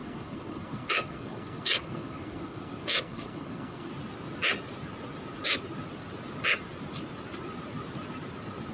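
Six short, sharp scratchy sounds at uneven intervals, made by Eurasian magpies feeding on the snow close by.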